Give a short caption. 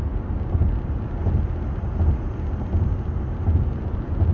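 Steady low rumble of a car driving at highway speed: tyre and road noise heard from inside the cabin.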